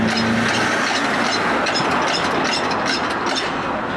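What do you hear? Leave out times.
Cooking clatter at a ramen stall: repeated clinks and knocks of utensils and bowls over a steady hiss.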